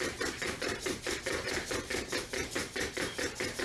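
XGO Lite quadruped robot dog stepping on a hardwood floor as it turns, its feet and leg servos making a quick, even clatter of about six steps a second. The clatter stops abruptly at the very end.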